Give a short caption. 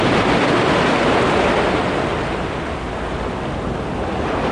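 Ocean waves washing ashore.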